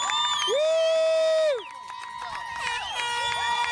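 Sideline spectators cheering: a long, high-pitched "woo" is held for about a second, starting just under a second in. Other voices yell and cheer around it.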